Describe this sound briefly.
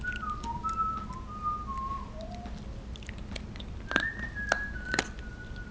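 Shiba Inu puppy chewing a crispy stick treat.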